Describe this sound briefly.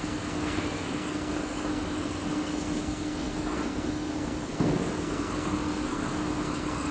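CK6166 CNC lathe running with a steady mechanical hum and a constant low whine.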